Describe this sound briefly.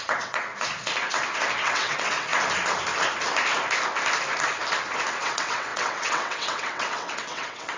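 Small audience applauding in two rounds.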